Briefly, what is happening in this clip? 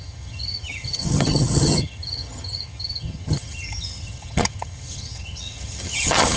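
Crickets chirping outside at night, a regular run of short, high chirps.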